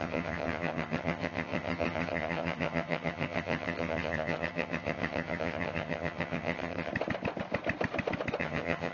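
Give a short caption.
Engine-driven chaff cutter running steadily with a rapid, even beat, its flywheel blades chopping green fodder as it is fed in.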